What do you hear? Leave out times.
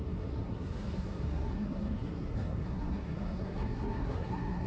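East-West Line MRT train running in the underground station behind the platform screen doors: a steady low rumble.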